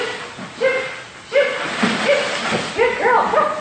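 A dog giving a series of short, high yips and whines, coming faster toward the end.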